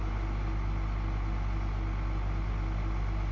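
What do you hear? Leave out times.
Terex RT 175 rough terrain crane's diesel engine idling steadily.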